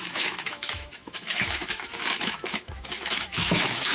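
Newspaper gift wrapping crinkling and tearing as it is pulled open by hand, in irregular rustling crackles that grow denser about two and a half seconds in.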